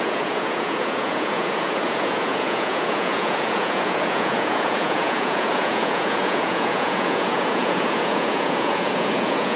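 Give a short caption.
Heavy rain falling steadily, an even hiss of downpour.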